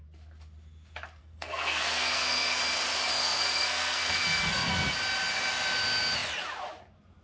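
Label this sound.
belt sander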